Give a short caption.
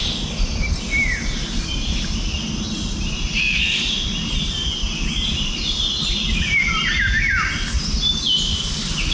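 Birds singing.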